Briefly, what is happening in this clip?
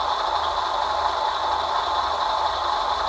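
Hydraulic pump of a ScaleART Mercedes Arocs RC model truck running steadily, with a steady hum and an even low throb, while it drives the Palfinger loader crane.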